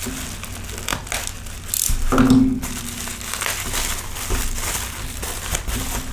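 Red plastic bubble wrap being pulled open and handled, crinkling and crackling irregularly, loudest about two seconds in.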